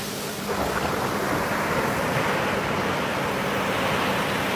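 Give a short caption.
Ocean surf breaking and washing up at close range: a steady rush of water, with a faint steady low hum underneath.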